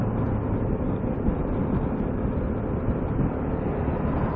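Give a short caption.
Steady wind rush with engine and road noise from a Piaggio MP3 500 three-wheeled scooter cruising at motorway speed.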